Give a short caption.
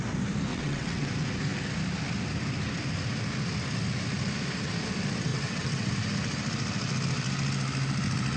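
Walk-behind power trowel's small air-cooled petrol engine running steadily under load as its rotating blades float a fresh concrete slab.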